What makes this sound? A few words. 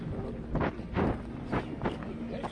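knocks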